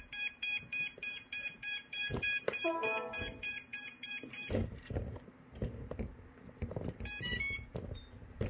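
A racing quadcopter beeping fast and evenly, about three high beeps a second, until the beeping cuts off suddenly about four seconds in, as the flight controller reboots. A short run of falling tones comes partway through and a short run of rising tones near the end, with handling knocks in the second half.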